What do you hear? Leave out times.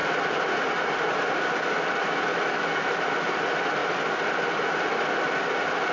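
Metal lathe running steadily under load while a large twist drill in the tailstock bores into the blade adapter, its gearing giving a steady whine.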